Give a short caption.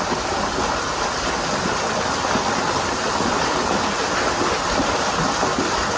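Steady rushing of a waterfall and the stream below it: an even, unbroken wash of falling water.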